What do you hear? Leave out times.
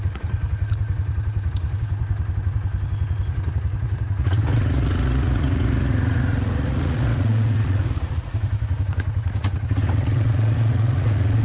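Off-road vehicle's engine running as it drives a trail, its pitch rising and falling repeatedly with the throttle.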